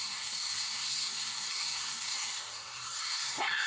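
Toy remote-control helicopter's small electric motor and rotor whining steadily at a high pitch, rising a little near the end. A sudden sharp sound follows just before the end as the helicopter comes down to the floor.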